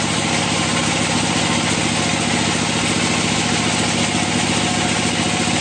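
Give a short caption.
Band sawmill running steadily, its engine droning as the blade saws through a mahogany log.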